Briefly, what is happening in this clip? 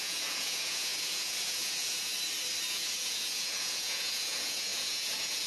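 KorWeld 350 A DC TIG welding arc on 16 mm stainless steel plate.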